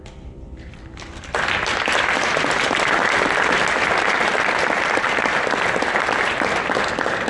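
The last chord of a grand piano fades away, then audience applause breaks out suddenly about one and a half seconds in and carries on, dense and steady.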